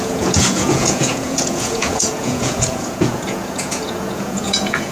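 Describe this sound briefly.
Wooden chopsticks clicking and scraping against a glass plate as they pick through fried rice, in scattered sharp clicks.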